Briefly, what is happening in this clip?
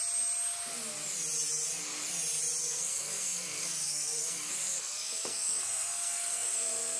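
Small electric angle grinder with a sanding disc running steadily while sanding a curved wooden piece.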